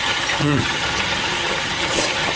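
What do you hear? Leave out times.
Tofu and beaten egg simmering in an aluminium saucepan over a gas flame: a steady bubbling sizzle, with a few sharp clicks and knocks.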